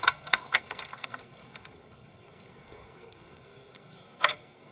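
Small clicks and taps of a plastic changeover switch cover being handled and fitted into place. A quick run of clicks comes in the first second or so, then another short clatter about four and a half seconds in.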